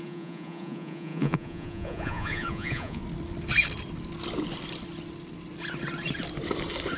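A hooked peacock bass splashing at the surface as it is reeled in, with a spinning reel being wound and the rod handled. A knock comes about a second in, and the loudest splashing comes around three and a half seconds in and again near the end.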